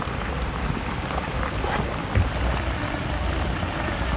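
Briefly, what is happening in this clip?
Chicken soup boiling in a pot over a wood fire: a steady bubbling hiss with small crackles and snaps from the fire.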